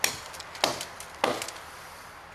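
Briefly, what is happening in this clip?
Gränsfors Bruks Hunter's Axe chopping into a hard log.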